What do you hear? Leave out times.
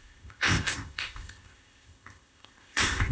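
Plastic-bodied chainsaw knocking and clattering against a wooden workbench as it is gripped by its top handle and moved.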